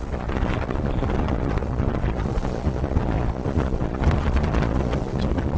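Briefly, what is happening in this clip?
Strong wind buffeting the microphone over the rush and splash of water along the hull of a heeled sailboat sailing close-hauled, with spray slapping against the side now and then.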